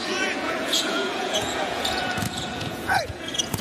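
A basketball being dribbled on the court, a run of short bounces in the second half, with sneaker squeaks and murmuring voices in the arena.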